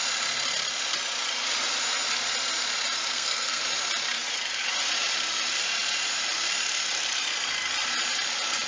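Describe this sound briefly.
Reciprocating saw (Sawzall) with a fresh blade running steadily as it cuts into a wooden bulkhead.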